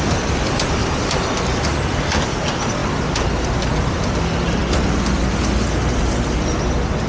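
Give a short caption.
Road traffic on the street below: a steady low rumble of passing cars, taxis and motorbikes.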